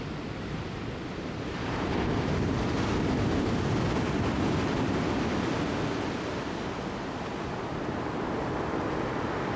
Waves, at the beach
Zoom H2n MS+ XY